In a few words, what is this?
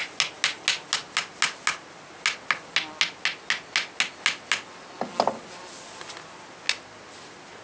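knife tapping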